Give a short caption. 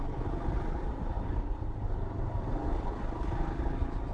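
Motorcycle engine running steadily while the bike is ridden along a road.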